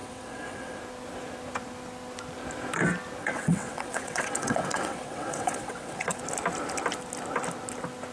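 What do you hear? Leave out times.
Hands massaging a wet marinade into a raw whole chicken: soft squelching and small scattered ticks.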